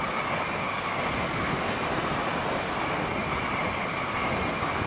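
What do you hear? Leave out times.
A Siemens Velaro RUS "Sapsan" high-speed electric train passing close at speed.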